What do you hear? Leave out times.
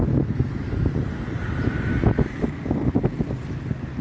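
Street traffic heard from a moving vehicle: a steady engine and road rumble.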